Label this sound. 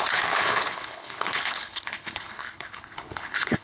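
plastic bag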